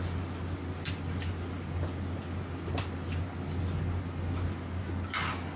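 Eating noises: a few faint clicks and crunches of a person biting and chewing crunchy Yan Yan biscuit sticks, with a short, sharper crunch near the end. A steady low electrical hum runs underneath.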